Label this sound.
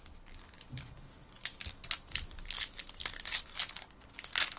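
card pack wrapper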